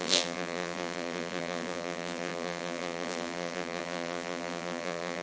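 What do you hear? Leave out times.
Steady mechanical hum with a constant tone, like a fan or appliance running.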